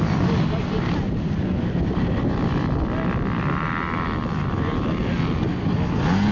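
Several dirt-bike engines running at once, revving unevenly as riders struggle to get their bikes over a log obstacle, the pitch rising and falling.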